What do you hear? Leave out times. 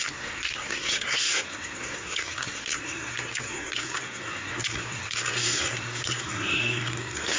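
Close-up eating sounds from eating rice and curry by hand: wet chewing and lip smacks, with fingers mixing rice on the plate. These make irregular sharp clicks and smacks throughout.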